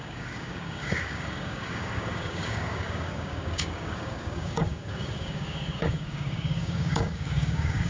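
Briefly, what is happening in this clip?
Large broad-bladed chopping knife chopping dove meat and small bones on a wooden chopping block: about nine sharp single chops at uneven intervals.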